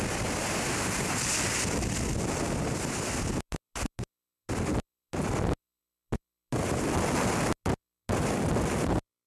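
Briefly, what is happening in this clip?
Category 1 hurricane wind buffeting the microphone: a dense, rough rush of wind noise.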